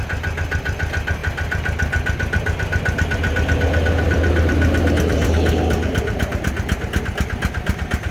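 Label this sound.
diesel engine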